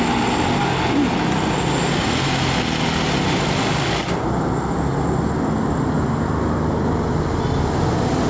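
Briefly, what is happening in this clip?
Vehicle engines running and road traffic passing, a steady low hum with road noise.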